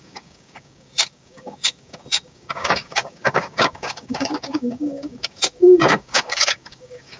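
Sharp plastic clicks and crinkles as a small plastic toy doughnut cart is worked loose from its clear plastic packaging tray. A few isolated clicks come about a second in, then a denser run of clicking and rustling through the middle.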